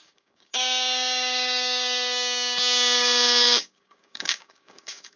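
Ryobi cordless tyre inflator running for about three seconds with a steady pitched hum, pumping up the small front tyre of an electric bike. The hum turns hissier shortly before it cuts off abruptly. A few faint clicks follow.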